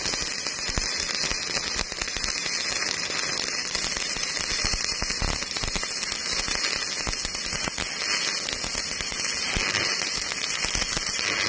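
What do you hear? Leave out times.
Stick-welding arc crackling steadily as the electrode lays a bead into a deep, narrow V-groove in steel plate.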